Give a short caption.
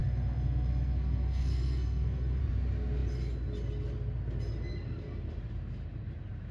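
Sugarcane-railway diesel locomotive pulling away, its engine running with a deep, steady note.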